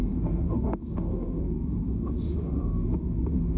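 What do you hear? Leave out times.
Car cabin noise while driving: a steady low rumble of engine and road.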